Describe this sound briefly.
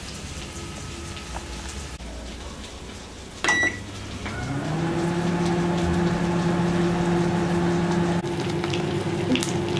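Microwave oven started on grill mode.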